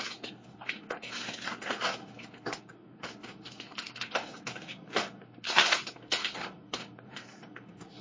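Plastic bags of small kit parts being handled: irregular crinkling and light clicks, with a longer rustle a little past five and a half seconds in.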